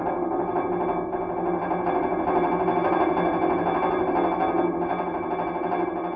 Autobahn bridge, Köln, Deutschland - railing vibrations
Rodenkirchner Autobahnbrücke / highway bridge, vibration in railing
(Sony PCM D50, DIY contact mics)